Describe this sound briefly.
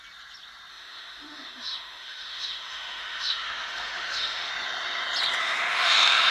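OO gauge model diesel locomotive with a DCC sound decoder running past with its coaches.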